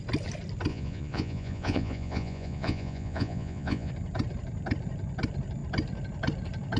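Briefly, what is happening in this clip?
Small boat motor idling noisily.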